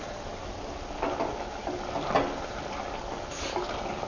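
A spatula stirring pork pieces and masala in a metal pressure cooker pot over a low, steady sizzle of frying, with a few scrapes against the pot about a second apart.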